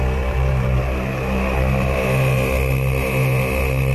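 ARB twin on-board air compressor running under load, filling two tires at once: a steady mechanical hum with a regular pulsing about twice a second and a steady high whine.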